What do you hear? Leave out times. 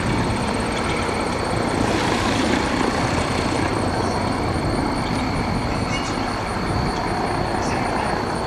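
Aircraft engine noise: a steady drone with a thin, steady high whine over it.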